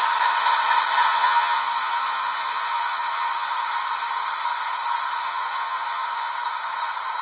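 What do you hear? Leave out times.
A Hornby HM7000 sound decoder plays a Class 60 diesel engine sound through the model locomotive's small speaker.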